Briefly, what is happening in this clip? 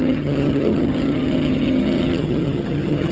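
Motocross bike engine under hard riding, heard up close from the bike itself, its pitch climbing and dropping over and over as the throttle is opened and closed through corners and gear changes.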